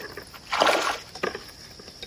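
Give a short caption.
North American river otter swimming and snorting: a series of short, faint breathy snorts and water sounds.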